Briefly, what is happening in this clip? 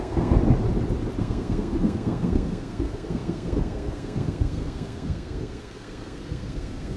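Thunderstorm: thunder rumbling continuously with several sharper, louder claps spread through, over steady rain.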